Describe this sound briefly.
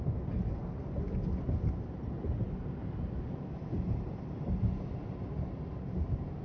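Low, steady rumble of a car driving at road speed: tyre and road noise with the engine beneath, heard from inside the cabin.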